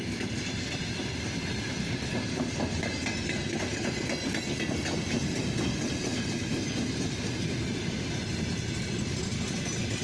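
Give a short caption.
A freight train hauled by a VL80T electric locomotive passes close by.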